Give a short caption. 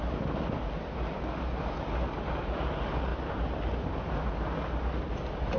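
Steady rushing noise of wind on the action camera's microphone, mixed with the roll of 4-inch tubeless fat-bike tyres over groomed, corduroy snow as a pack of riders pedals along.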